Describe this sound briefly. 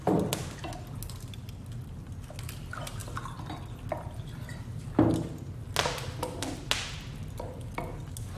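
Kitchen work sounds: scattered knocks and clinks of a knife cutting on a wooden board and of crockery and glassware set down on a wooden table, over a low steady rumble.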